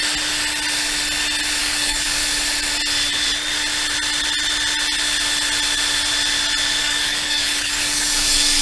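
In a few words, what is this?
drill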